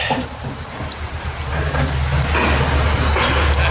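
Distant scrap-processing machinery running, heard as a steady low hum that swells slightly, with a few faint high chirps over it.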